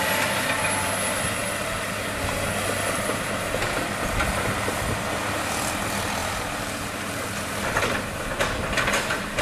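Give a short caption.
Komatsu PC200 hydraulic excavator's diesel engine running steadily under working load as it digs and swings. Sharp metallic knocks from the bucket and boom come through now and then.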